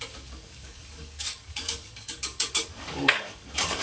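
Potato tortilla frying in a small frying pan with a low sizzle, while a utensil scrapes and taps against the pan in a series of short strokes, most of them in the second half, working the tortilla loose where it is starting to stick.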